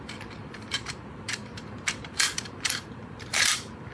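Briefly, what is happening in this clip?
Sharp plastic clicks and clatter of toy shinkansen train cars being handled and coupled together on plastic track.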